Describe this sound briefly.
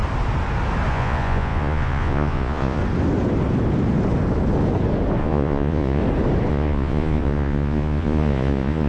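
Strong wind blowing across the microphone, a loud, steady rush of noise heaviest in the low end.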